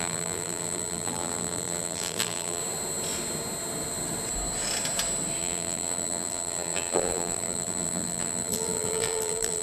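1801 Boulton and Watt beam engine running: a steady mechanical rumble with a few sharp knocks, the loudest about seven seconds in.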